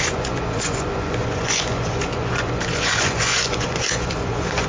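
Small plastic bags of metal snaps and packing wrap being handled on a table: scattered crinkling and rustling, with a sharp tap about four seconds in.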